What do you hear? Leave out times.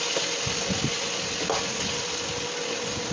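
Chicken feet frying in hot oil in a stainless steel pot: a loud sizzle that starts suddenly as they go in and slowly dies down, with a few sharp clinks of a metal spatula against the pot.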